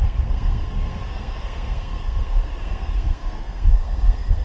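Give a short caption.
Wind rumbling on the microphone.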